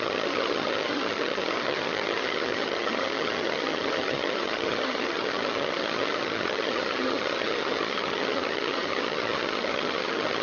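Steady, unchanging rushing noise, a constant background hiss.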